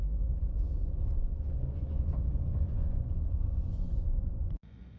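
Motorhome driving on a road, a steady low engine and tyre rumble heard from inside the cab; it cuts off suddenly near the end.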